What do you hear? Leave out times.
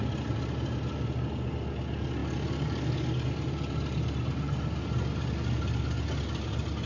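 Heritage diesel locomotive engines running as a train of coaches pulls out.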